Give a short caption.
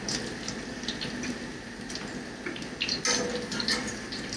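Ground-fish patties frying in shallow oil in a frying pan: a steady sizzle with a few sharp clicks scattered through it.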